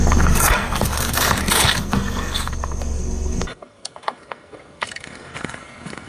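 A car tyre rolling over paper cups, crushing them with a run of crackles and crunches over a low, steady rumble. About three and a half seconds in, it drops to a much quieter tyre rolling slowly on asphalt with a few faint crackles.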